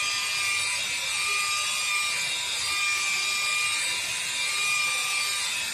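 DeWalt corded rotary polisher running with its foam pad pressed against a plastic headlight lens, polishing out the fading. It makes a steady motor whine over a rushing noise, and the whine's tones swell and fade as the pad is worked across the lens.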